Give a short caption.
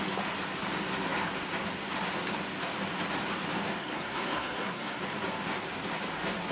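Steady hissing background noise.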